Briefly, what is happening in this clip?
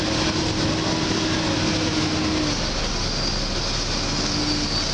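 Volvo B7LA articulated bus (Wright StreetCar) heard from inside the passenger saloon while under way: steady diesel engine and road noise.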